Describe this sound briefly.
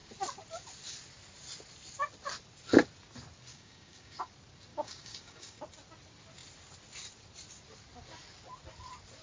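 Silkie hens clucking softly now and then while foraging.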